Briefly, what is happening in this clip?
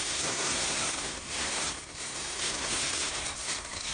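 A thin plastic bag crinkling and rustling as a cat noses into it and pushes its head inside.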